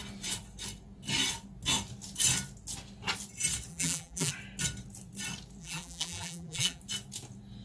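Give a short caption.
Chef's knife scraping the scales off a whole yellow croaker on a plastic cutting board.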